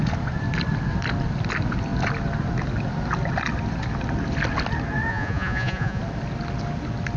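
Wet squelches and small splashes of bare feet and hands in the soft mud of a flooded rice paddy as rice seedlings are pushed in by hand, coming as scattered short clicks and slaps over a steady low rumble.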